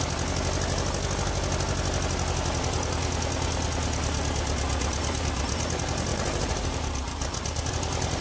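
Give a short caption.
Freshly built air-cooled Volkswagen flat-four engine running on its first start-up, uneven because the carburetors are not yet tuned.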